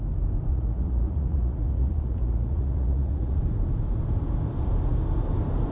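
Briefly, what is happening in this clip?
Steady road and tyre noise of a Nissan Serena minivan driving along an expressway, mostly a low rumble.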